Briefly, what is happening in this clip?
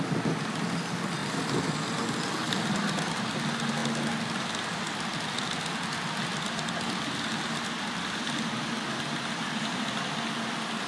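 HAG model electric locomotive hauling a train of coaches along model railway track.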